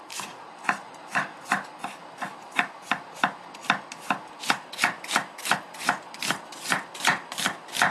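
Chef's knife slicing green onion and then onion on a wooden cutting board: a steady run of knocks as the blade meets the board, about two to three a second. The knocks quicken slightly and stop near the end.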